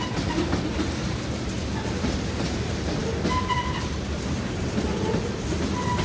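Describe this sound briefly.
Freight train of tank cars rolling steadily past at a grade crossing: a continuous rumble and clatter of steel wheels over the rail joints.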